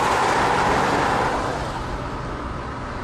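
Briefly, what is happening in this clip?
Road noise of a car driving at speed: a steady rush of tyres and wind.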